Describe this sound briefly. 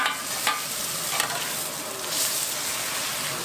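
Jeon (Korean pancakes) frying in oil on a large iron griddle: a steady sizzle throughout, with a few brief clinks scattered through it.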